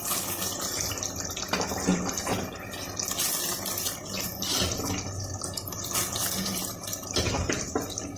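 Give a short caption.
Handfuls of sliced raw onion dropped into a clay pot of simmering, oily mutton: irregular soft rustles, wet splashes and light knocks against the pot over a steady hiss.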